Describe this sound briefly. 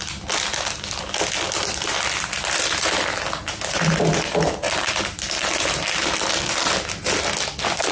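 Clear plastic zip-lock bags crinkling irregularly as hands pick them up, shift them and press on them.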